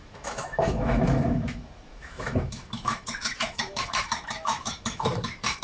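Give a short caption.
A utensil beating raw eggs in a ceramic bowl.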